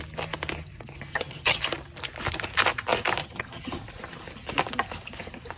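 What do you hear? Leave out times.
One-month-old French bulldog puppies nursing from their mother.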